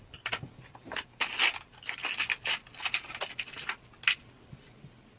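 Plastic pry tool scraping and prying inside an opened iPhone 5, a run of small crackling scratches and clicks lasting about four seconds, thickest in the middle.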